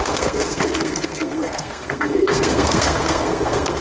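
Racing pigeons cooing softly in a wooden loft, with a few sharp clicks and taps in between.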